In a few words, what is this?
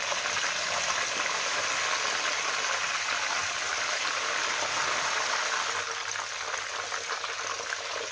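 frying food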